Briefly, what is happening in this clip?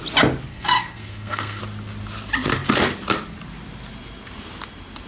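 Light plastic clicks and scrapes from a Nutri Ninja blender cup and blade assembly being handled and screwed together.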